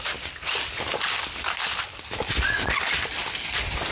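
Footsteps crunching on dry leaf litter along a forest trail, a steady walking rhythm. About three seconds in there is a brief high chirp.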